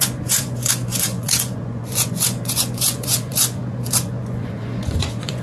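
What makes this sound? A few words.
brush bristles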